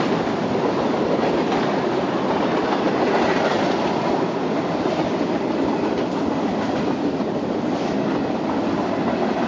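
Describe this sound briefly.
Cars of a mixed freight train (boxcars, covered hoppers, tank cars) rolling past: a steady rumble of steel wheels on rail, with repeated clicks as the wheels cross rail joints.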